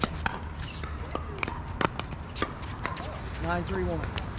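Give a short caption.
Pickleball paddles striking the hollow plastic ball and the ball bouncing on the hard court: many sharp pops spread through the rally, with players' voices now and then.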